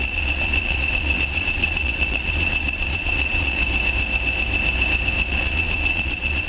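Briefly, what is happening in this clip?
Heritage railway passenger coaches rolling slowly past, a steady low rumble with a constant high-pitched tone over it.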